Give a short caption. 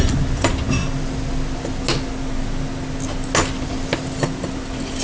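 Scattered light clicks and taps as a soldering iron tip and a small circuit board are nudged into line on header pins.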